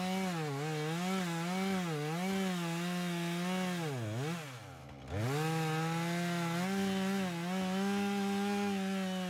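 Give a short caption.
Petrol chainsaw cutting into a log.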